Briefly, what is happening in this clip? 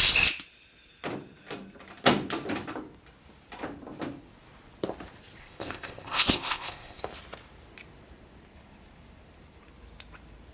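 Two blasts of compressed air from an air blow gun blowing off cleaned nitrous oxide transfer pump parts.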